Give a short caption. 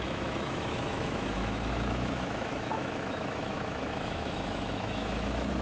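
Outdoor ambience of people talking.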